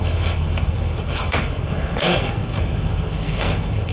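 Drill stopped; a faint click, then one sharp knock about two seconds in, as the drill and hole saw are handled at the rubber snowmobile track. A low hum dies away in the first second.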